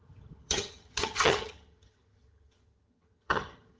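Raw mutton pieces tipped from a plate into a metal cooking pot, with a cluster of clattering knocks of plate and spoon against the pot about half a second in and one sharp knock near the end.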